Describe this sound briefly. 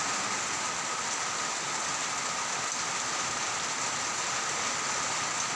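Heavy rain falling steadily, a dense even hiss with no let-up, with thin steady high-pitched tones running through it.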